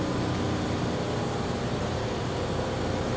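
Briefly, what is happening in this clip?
Electric train at a rail depot, humming steadily with several held electrical tones over a broad rumble.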